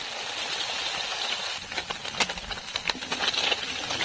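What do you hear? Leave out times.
Small whole fish deep-frying in hot oil in a wok: a steady sizzle, with scattered clinks and scrapes of a metal slotted spoon stirring them.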